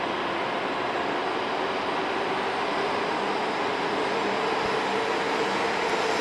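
E5 series Shinkansen pulling out of the station, its cars rolling past close by. The steady running noise carries a faint hum and grows slightly louder as the train gathers speed.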